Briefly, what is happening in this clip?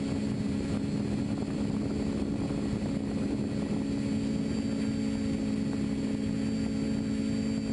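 Multirotor drone's electric motors and propellers, heard from the camera on board: a loud, steady hum with a high whine, holding one pitch throughout.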